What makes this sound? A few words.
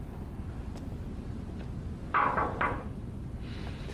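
door knock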